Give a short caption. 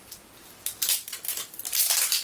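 Fingernails prying at the plastic cap of a cosmetic colour stick, giving short sharp clicks and scrapes.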